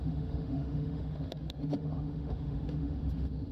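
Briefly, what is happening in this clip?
Wind rushing over a bike-mounted camera's microphone and tyre rumble on asphalt as a road bike descends at speed, with a couple of short knocks from bumps in the road.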